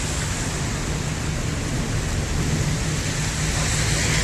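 Strong storm wind blowing across the phone's microphone: a steady low rumble and rush of noise, growing a little louder in the second half.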